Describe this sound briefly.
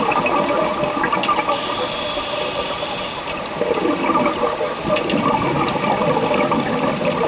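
Scuba diver breathing through a regulator.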